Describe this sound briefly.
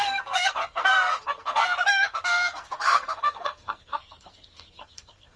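A flock of desi chickens, hens and roosters, clucking and squawking together in a loud, overlapping din.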